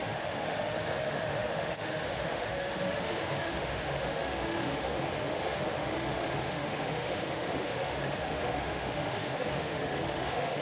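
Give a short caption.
Steady rushing hiss of a gas-cylinder burner flame under a large aluminium pot of boiling water.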